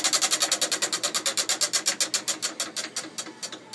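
Spinning prize wheel, its pointer clicking over the pegs on the rim: the clicks come rapidly at first, then slow and fade as the wheel coasts to a stop near the end.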